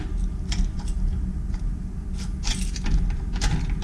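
Irregular clicks and light rattles of a small object being handled close to the microphone, over a steady low rumble.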